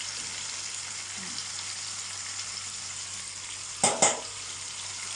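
Chicken deep-frying in a pan of hot oil, a steady sizzle. About four seconds in, two sharp knocks come close together.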